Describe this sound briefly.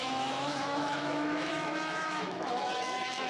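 Ferrari 599XX track car's V12 engine running hard at high revs.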